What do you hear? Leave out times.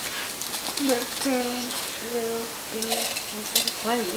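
A woman's voice speaking very slowly, drawing out each word, over a steady background hiss.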